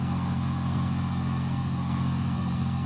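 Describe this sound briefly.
Heavy tracked military vehicle's engine running steadily.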